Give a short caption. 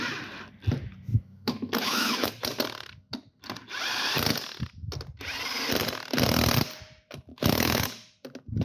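Impact wrench driving and hammering wheel lug nuts tight in about seven short bursts, working around the nuts in a crisscross pattern.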